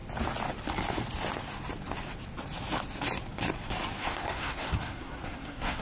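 A fabric waist bag being handled: faint rustling and scraping of the cloth and straps, with a few sharper clicks and knocks, the loudest two close together about halfway through.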